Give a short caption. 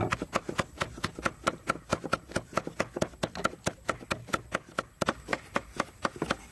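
Cleaver chopping rapidly on a wooden chopping block.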